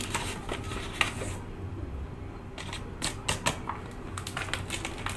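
Scattered light clicks and taps of kitchen handling at a plastic mixing bowl as more starch is added to a cutlet mix: a cluster in the first second and a half, a short lull, then another cluster around three to four seconds in.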